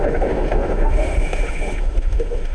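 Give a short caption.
Underwater ambience.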